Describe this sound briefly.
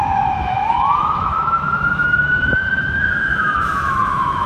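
An NYPD Emergency Service Unit truck's siren wailing.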